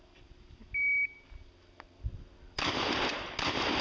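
Shot timer's start beep, one short high tone about a second in, then gunshots from a long gun fired at steel targets: two shots near the end, a little under a second apart.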